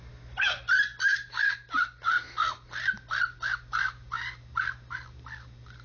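A baby babbling a long run of repeated 'ta' syllables, about three or four a second, starting about half a second in and fading away near the end.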